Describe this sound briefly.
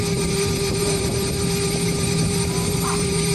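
CNC engraving machine's spindle running at steady speed while its bit cuts lettering into aluminium composite panel.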